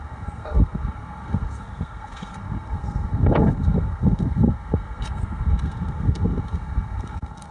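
Knocks and clunks of a seat post being worked loose and pulled out of a BMX race bike's frame, the loudest about three seconds in.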